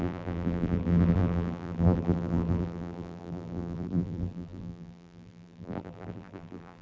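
Thunder: a sudden loud clap that rolls into a long rumble and slowly fades, then a second crack about five and a half seconds in.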